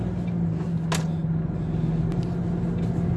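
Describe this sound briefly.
Truck engine running steadily, heard from inside the cab while driving.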